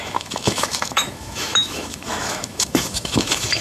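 Silica sand pouring out of the bottom outlet of a sandblasting pot onto a tarp, a low hiss broken by many light clicks and small metal clinks as the outlet is worked loose.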